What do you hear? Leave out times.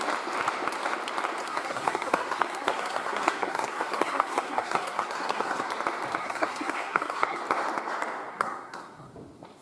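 Congregation applauding.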